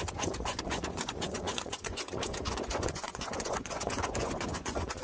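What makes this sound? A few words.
horse hooves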